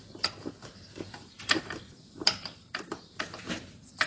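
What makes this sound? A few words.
socket wrench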